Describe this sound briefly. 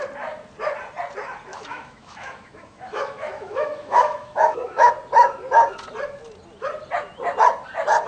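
Many shelter dogs barking in their kennel runs, the barks overlapping.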